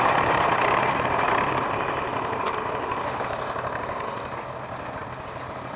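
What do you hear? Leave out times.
Massey 20 tractor engine running steadily to drive a homemade log winch.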